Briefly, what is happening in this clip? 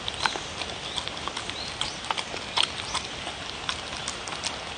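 A dog chewing and crunching chopped raw bell pepper and zucchini from a paper plate.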